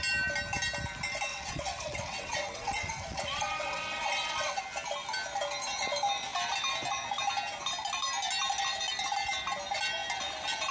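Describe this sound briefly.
A large flock of sheep and goats milling past close by, with bells ringing steadily among them and animals bleating now and then.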